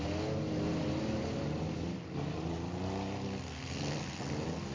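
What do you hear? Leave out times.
Several demolition-derby trucks' engines revving hard at once, their pitches rising and falling as they accelerate and spin their wheels in deep mud.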